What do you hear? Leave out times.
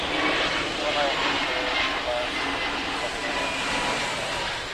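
Airbus A321 jet engines at takeoff thrust during climb-out, loud, with whining fan tones gliding down in pitch as the aircraft passes and draws away.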